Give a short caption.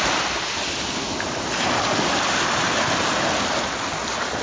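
Small sea waves washing onto a stony, sandy shore.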